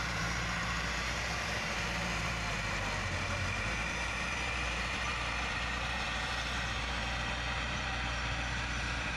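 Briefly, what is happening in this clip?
Farm tractor's diesel engine running steadily under load as it pulls a tine cultivator through ploughed soil.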